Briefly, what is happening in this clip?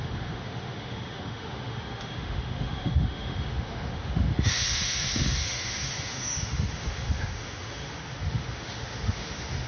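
Izuhakone Railway 3000-series electric train pulling out of the station.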